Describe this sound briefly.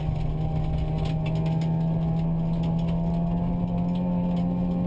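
Opel Astra GSi rally car's four-cylinder engine running hard at high revs, heard from inside the cabin.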